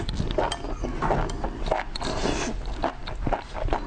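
Close-up eating sounds: wet chewing and slurping of enoki mushrooms in spicy broth, full of sharp mouth clicks and a couple of longer slurps.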